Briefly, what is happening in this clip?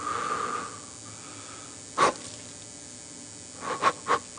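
A person breathing heavily and audibly.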